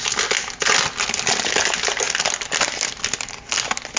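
Foil wrapper of an Upper Deck hockey card pack crinkling as it is opened and handled, a dense irregular crackle that thins out near the end.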